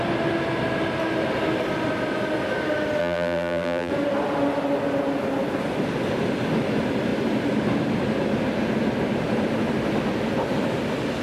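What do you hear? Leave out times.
ED4M DC electric multiple unit arriving and rolling past at platform level.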